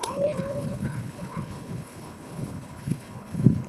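Small BMX bicycles rolling over a concrete driveway, giving an uneven low rumble. There is a sharp click about a quarter-second in.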